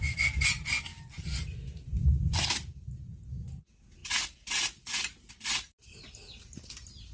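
Dry twigs snapping as they are broken by hand for firewood: crackling over a low rumble in the first half, then four sharp snaps about half a second apart. Birds chirp near the end.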